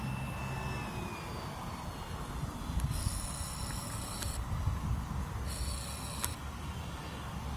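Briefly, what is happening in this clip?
Radio-controlled T-28 model aircraft flying, its motor and propeller giving a steady high whine that drifts in pitch as it manoeuvres.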